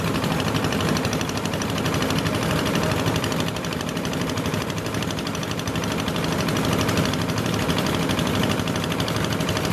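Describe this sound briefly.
Engine-driven water pump sets running steadily with a fast, even chugging, pumping floodwater out through hoses.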